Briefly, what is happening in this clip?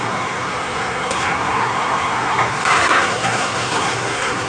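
Upright low-speed masticating juicer running on carrots: a steady motor hum with a fast, even low pulsing, broken several times by sharp cracks and clatters as carrot pieces are fed down the chute and crushed.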